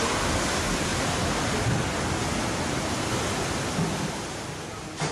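Steady, even rushing noise that eases off near the end, with one short thump about four and a half seconds in.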